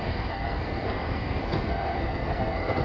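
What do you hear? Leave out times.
Steady running noise heard inside a JR 209-500 series commuter train car in motion: a continuous rumble of the wheels on the rails and the running gear.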